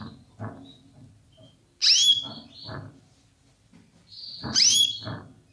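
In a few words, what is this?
canary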